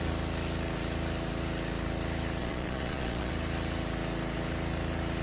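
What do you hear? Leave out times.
Petrol pressure washer engine running steadily under load.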